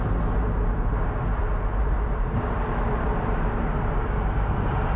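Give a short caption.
Car driving at moderate speed, heard from inside the cabin: a steady engine drone under tyre and road noise, with the engine note shifting a few times as the car changes speed.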